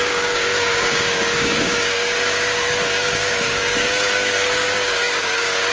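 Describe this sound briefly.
Petrol brush cutter with a cultivator attachment.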